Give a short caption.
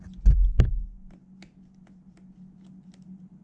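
Screwdriver working a screw on the circuit board of a cassette deck's tape mechanism, over a steady low hum.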